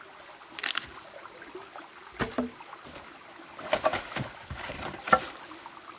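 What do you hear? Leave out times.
Water trickling, with many scattered clicks and knocks.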